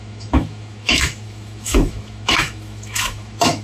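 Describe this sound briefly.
Marinated webfoot octopus, onion and spring onion being hand-mixed in a stainless steel bowl with a plastic spatula: wet squelching and sharp clacks at irregular intervals over a low steady hum.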